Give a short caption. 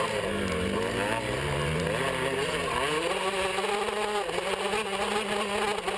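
Yamaha YZ125 two-stroke single-cylinder dirt bike engine revving up and easing off over and over as the bike is ridden, heard close from the handlebars. The pitch rises and falls constantly.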